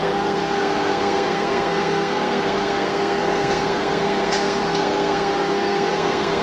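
Steady machine hum: several even pitched tones over a constant hiss, with a couple of faint ticks near the middle.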